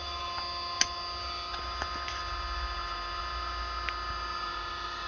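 Generator running with a steady low hum and a few steady whining tones. One sharp click about a second in.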